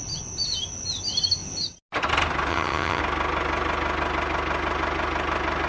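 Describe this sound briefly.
Birds chirping in short repeated calls over a thin steady high whine. After a brief dropout, a small motor on the miniature model tractor runs steadily as the tractor drives over sand.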